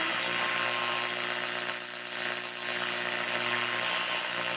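Hallicrafters SX-28A tube shortwave receiver's loudspeaker putting out a steady hiss with a buzzing mains hum while its tuning knob is turned off a station. The owner calls it noise and suspects electrical interference from a room light.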